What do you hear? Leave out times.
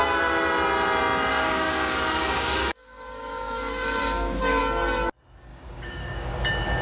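Diesel locomotive air horns sounding as Norfolk Southern freight locomotives pass, in four short clips cut together.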